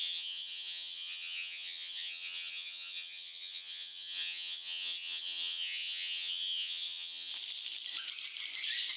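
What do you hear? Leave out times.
Recorded swiftlet calls played as a swiftlet-house lure track: a dense, unbroken, high-pitched twittering chatter of many birds.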